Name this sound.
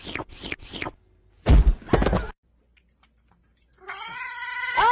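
cat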